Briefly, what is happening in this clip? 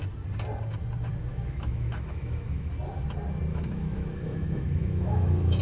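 Scattered metallic clicks and clinks of a seatbelt's floor anchor bolt, buckle hardware and hand tools being handled while the belt is fitted to a minivan's rear floor, over a steady low rumble.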